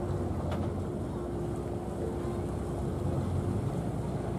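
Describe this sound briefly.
Motorboat engine droning steadily over open water, with wind on the microphone.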